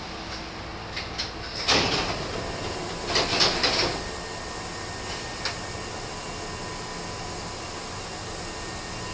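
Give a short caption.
Nose Electric Railway 1700-series electric train over a steady rumble.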